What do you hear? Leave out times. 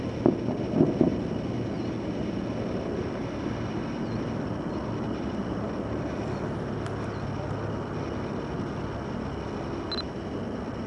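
Distant fireworks display: a continuous low rumble of booms merging together, with a few sharper pops standing out, loudest early on and easing off later.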